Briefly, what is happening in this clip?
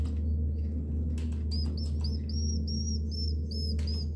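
Edible-nest swiftlets inside their nesting house: a constant stream of sharp clicks and wing flutters, with several bursts of high, thin twittering chirps.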